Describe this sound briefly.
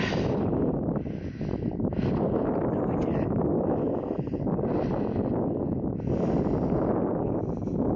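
Wind buffeting the microphone: a loud, continuous rumble that swells and eases.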